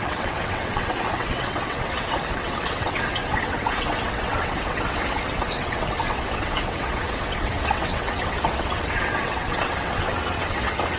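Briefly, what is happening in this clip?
Small forest stream babbling and trickling over stones, with a few brief bird calls.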